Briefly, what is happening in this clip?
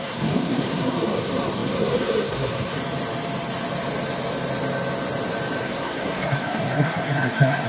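CO2 laser marking machine running.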